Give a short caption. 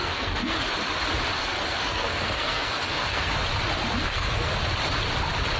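Steady rushing of a stream's flowing water, with wind buffeting the microphone in a low, uneven rumble.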